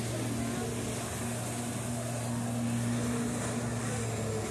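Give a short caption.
Jet-ski engine driving a flyboard, running steadily under the rush of water jets spraying onto the water.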